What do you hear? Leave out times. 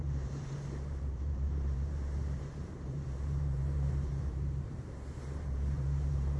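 Wind buffeting the microphone in irregular gusts over the steady rush of the sea along the hull of a moving passenger ferry, with a low rumble underneath.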